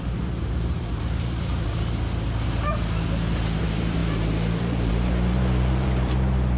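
Engines of WWII half-tracks running steadily as the vehicles wade through a river ford, with water rushing and splashing around their wheels. The engine hum grows gradually louder to a peak about five and a half seconds in, as a half-track comes past.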